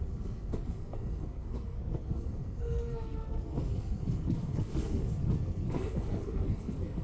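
Train running on the rails: a steady low rumble with the clicks of wheels over rail joints. About two and a half seconds in, a short pitched tone sounds for under a second, and the running grows rougher and louder after that.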